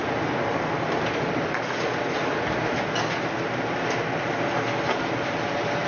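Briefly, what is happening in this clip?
High-reach demolition excavator running steadily while its hydraulic crusher jaws bite into the concrete of a tower block, with many short crunches and knocks of breaking concrete and falling debris.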